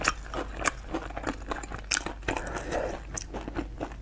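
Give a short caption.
Close-miked chewing and biting of crunchy food, with dense, irregular crisp crackles and wet mouth sounds.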